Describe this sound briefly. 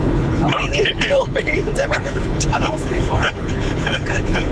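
Steady engine and road rumble heard from inside a car's cabin while it drives a winding mountain road, with voices talking low now and then.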